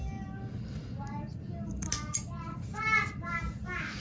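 Two quick, sharp scissor snips about two seconds in, cutting the tip of a sewn fleece seam, with a child's faint singing in the background.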